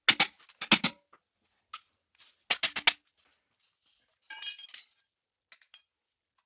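Quick bursts of metal taps on the steel shell of a large Copeland scroll compressor, struck to loosen the cut shell halves, with a ringing metallic clatter about four and a half seconds in.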